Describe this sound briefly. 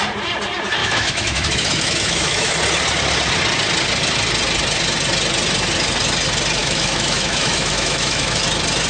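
John Deere 935 combine harvester's engine starting from cold.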